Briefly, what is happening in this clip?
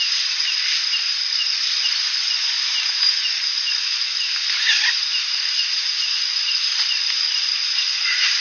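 Night insects chirring in a steady, high-pitched chorus, one of them pulsing in a fast, even rhythm. Now and then there are short rustles and clicks of tent fabric and bedding as someone moves about inside the tent.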